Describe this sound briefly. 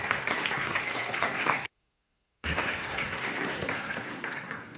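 A large audience applauding.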